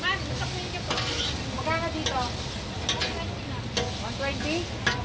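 Metal spatulas scrape and clack on a flat-top griddle as tofu cubes are turned in the oil, with a sharp stroke about once a second. Frying tofu sizzles underneath.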